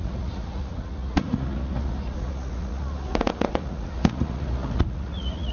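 Aerial fireworks shells bursting: sharp bangs spaced about a second apart, with a quick run of four bangs in the middle, over a steady low rumble. Near the end a thin, wavering whistle sets in, drifting slightly down in pitch.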